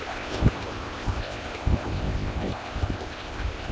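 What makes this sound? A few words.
stream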